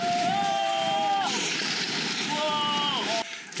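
Snow-laden conifer branches scraping and rustling against a person and a large backpack as he forces his way through the trees. A man's voice gives two drawn-out cries, each falling off at the end; the rustling stops shortly before a laugh at the very end.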